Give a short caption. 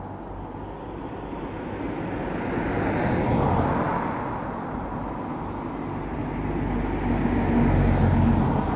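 Cars passing on a road one after another.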